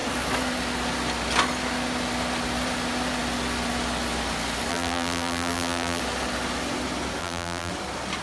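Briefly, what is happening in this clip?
Caterpillar tracked excavator's diesel engine running steadily as it works, with a humming tone that steps up and down in pitch and scattered sharp knocks and clanks.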